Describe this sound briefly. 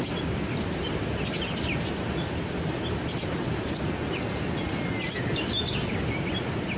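Waterfall rushing steadily.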